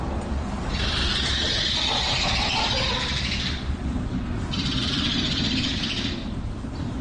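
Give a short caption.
Chickens in a barn giving three long, harsh squawks.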